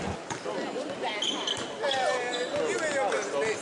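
Indistinct voices of players and spectators in a gymnasium, with a few sharp knocks of a basketball bouncing on the hardwood court.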